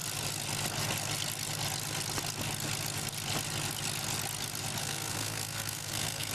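Hawker Hurricane's Rolls-Royce Merlin V12 engine idling steadily on the ground, its propeller turning.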